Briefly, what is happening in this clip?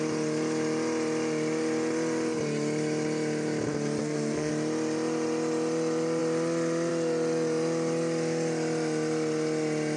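Off-road 4x4's engine held at high, steady revs under heavy load as the vehicle struggles up a slippery mud slope.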